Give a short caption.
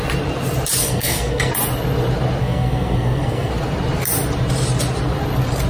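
Scissors and paper being handled: a few short, crisp snips and rustles of thin craft paper, heard one by one over a steady low hum.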